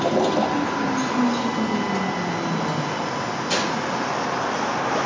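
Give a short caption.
Older electric streetcar running on its rails, heard from inside.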